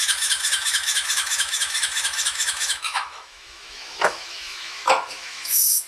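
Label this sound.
ATV engine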